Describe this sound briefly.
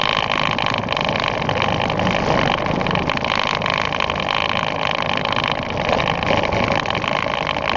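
Steady whir of a children's electric ride-on Ford Raptor toy truck driving over pavement: its small motors and gearboxes whining and its wheels rolling on the asphalt.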